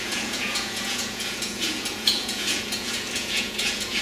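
Sugar-and-water syrup bubbling in a frying pan as the sugar melts, a fine irregular crackle of small ticks, while a silicone spatula stirs it.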